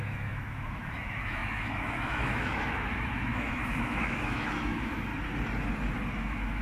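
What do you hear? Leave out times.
A motor engine running steadily with a low hum.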